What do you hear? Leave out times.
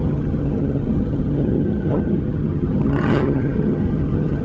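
Kawasaki ZX10R inline-four sport bike with a loud aftermarket exhaust running under way, its engine note rising and falling with the throttle over a steady low rumble.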